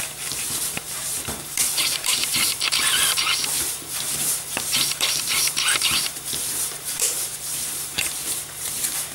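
Hands kneading and punching down a soft yogurt-based dough on a floured table: steady rustling and scraping, with about five sharp slaps or taps, two in quick succession twice and one more in the middle. It is the final kneading of the dough into a ball before it rests.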